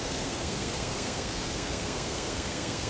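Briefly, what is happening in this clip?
Steady hiss with no distinct sounds in it: no knocks, howls or other events stand out.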